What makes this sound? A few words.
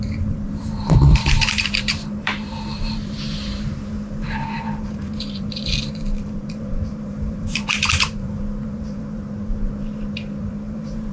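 scissors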